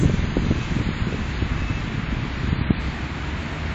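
Wind rumbling on the microphone outdoors, with a few soft low thumps in the first second and again about three seconds in.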